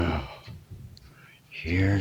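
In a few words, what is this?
man's voice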